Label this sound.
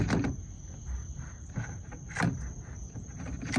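liquid pouring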